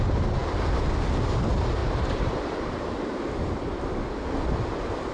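Wind buffeting the microphone with a low rumble over the steady rush of a high, fast-running river. The buffeting eases off about two and a half seconds in.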